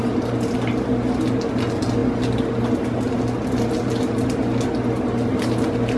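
A small plastic bag filled with liquid coconut-milk mixture being handled and knotted shut: faint crinkles, clicks and squishes, over a steady electrical hum.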